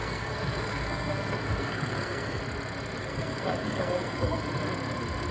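Supercharged 3.0 TFSI V6 of a modified Audi A7 idling steadily, with people's voices faintly in the background.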